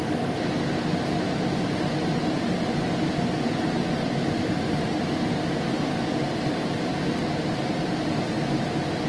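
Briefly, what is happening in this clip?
Steady running noise inside a moving GO Transit bilevel commuter coach: a constant rumble and hum from the wheels on the rails and the car itself.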